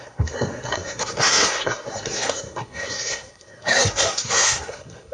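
A border collie's faint breathing and panting, in a few short breathy bursts a second or two apart.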